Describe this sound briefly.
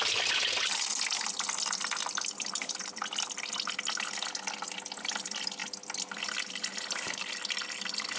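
Engine coolant gushing out of the disconnected lower radiator hose and splashing down onto the floor and into a drip tray.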